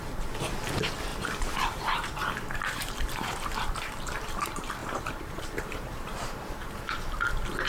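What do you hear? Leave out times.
Shiba Inu dogs chewing and biting pieces of steak.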